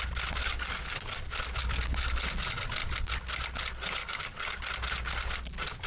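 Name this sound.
mechanical clicking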